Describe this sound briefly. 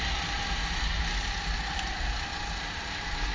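Go-kart engine running, its pitch slowly falling and rising as the revs change, over a steady low rumble.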